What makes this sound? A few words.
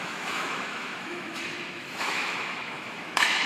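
ice hockey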